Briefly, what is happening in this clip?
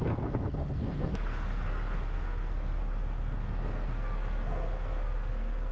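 Recovery truck's engine running, heard from the race car on its flatbed: wind and road noise while moving.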